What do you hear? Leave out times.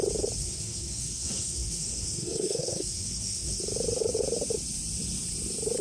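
A cat purring close up while it is stroked.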